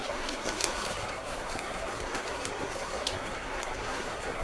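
Light handling noise of a small clear plastic bag being fingered and pulled open, with a few faint ticks and crinkles over a steady low background hum.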